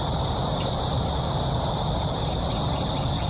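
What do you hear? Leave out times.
Crickets chirring steadily in a continuous high band, over a low steady background rumble.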